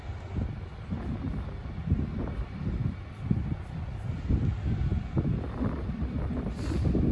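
Wind buffeting the microphone: an uneven, gusty low rumble that swells and falls.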